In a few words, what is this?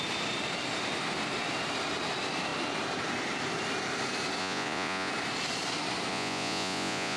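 jet engine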